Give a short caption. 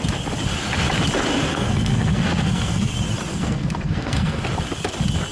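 Mountain bike riding down granite slabs: wind buffeting the microphone over the rumble and rattle of tyres and bike on rock. It comes in louder and quieter stretches.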